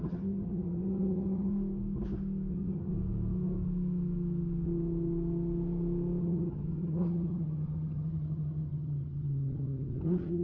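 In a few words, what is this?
car engine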